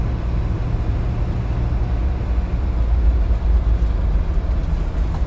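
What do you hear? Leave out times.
Car driving at expressway speed.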